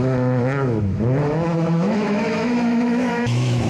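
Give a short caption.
Rally cars passing one after another at speed on a tarmac stage, their engines revving hard and dropping in pitch again and again as the drivers change gear and lift off through the bend.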